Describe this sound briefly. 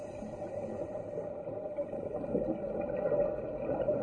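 Underwater sound of scuba diving recorded from inside a camera housing: a steady low rumble of water and bubbles.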